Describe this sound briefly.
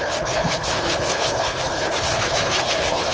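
Hands scrubbing shampoo lather through a full, thick beard: a soft, rapid wet rubbing of foam against hair.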